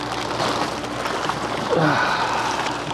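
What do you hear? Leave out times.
Plastic fish-shipping bags rustling and crinkling as they are handled and lifted out of a styrofoam box.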